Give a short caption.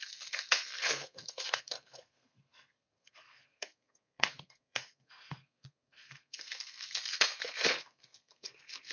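Trading card packs being torn open and the cards handled, with crinkling wrappers and cards sliding and flicking against each other. It comes in a few spells of dense rustling, with scattered sharp clicks between.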